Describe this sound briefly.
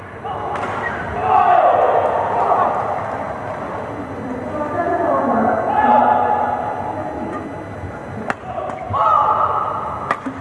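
Sounds of a badminton match.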